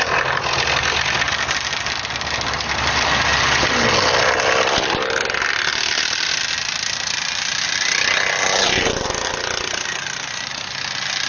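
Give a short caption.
High-speed RC car running, its motor whine gliding up and down in pitch.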